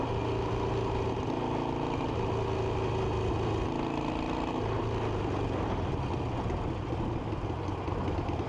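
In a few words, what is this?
motorcycle engine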